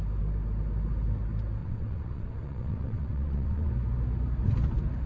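Steady low road and engine rumble inside the cabin of a 2020 Ford Courier 1.5 driving along.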